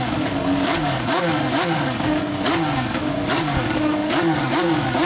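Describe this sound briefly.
McLaren MCL35 Formula 1 car's Renault turbocharged 1.6-litre V6 hybrid engine running on the stand.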